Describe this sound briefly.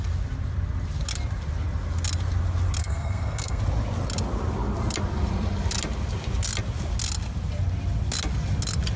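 3/8-inch-drive ratchet on a flexible extension and spark plug socket being worked to loosen a spark plug on a 318 V8: scattered, irregular metallic clicks and clinks from the ratchet and tools. A steady low rumble runs underneath.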